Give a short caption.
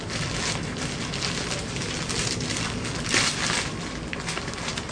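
Plastic courier mailer and its packing tape crinkling and rustling in irregular bursts as the package is handled and opened.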